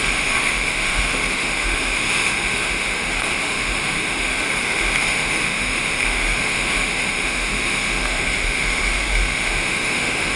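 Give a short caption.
Whitewater rapids rushing steadily around a kayak running a class 3–4 rapid, heard close up from the boat.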